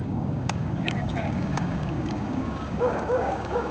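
A steady low rumble of wheels rolling over rough asphalt, with a few light clicks.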